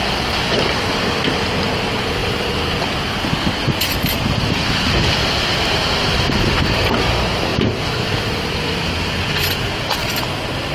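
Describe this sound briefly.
Handling noise from a body-worn camera as its wearer moves and handles things: a steady background hiss with scattered small clicks and jingles of gear.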